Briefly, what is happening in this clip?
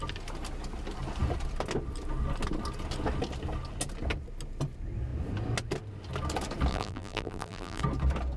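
Suzuki Jimny 4x4 crawling over a rough green lane: its engine runs with a low rumble while many sharp knocks and rattles come from the body and suspension.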